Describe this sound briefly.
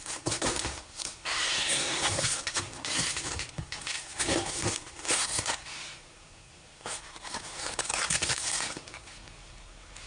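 A cardboard shipping box and its paper packing being handled: paper rustling and cardboard flaps rubbing, with sharp knocks of cardboard now and then.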